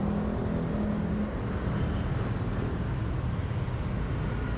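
Motor scooter being ridden, its engine running under steady wind and road noise, with a low steady engine hum that fades into the noise about one and a half seconds in.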